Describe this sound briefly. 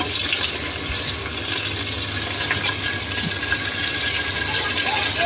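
Minced goat meat sizzling in hot oil with fried onions in an aluminium pressure cooker.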